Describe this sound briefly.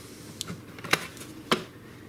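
Hard plastic parts of a Miele vacuum cleaner's top cover clicking and knocking as they are handled, prised apart and pushed back into place by hand. Sharp, irregular clicks spread throughout, a few louder snaps among them.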